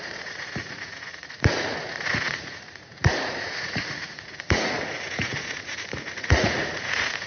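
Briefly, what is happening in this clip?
Aerial fireworks bursting in the sky.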